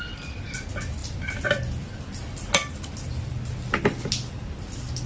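Kitchen scissors snipping through a soft sheet of fresh tofu skin, with light clicks of the blades and a couple of sharper taps past the middle.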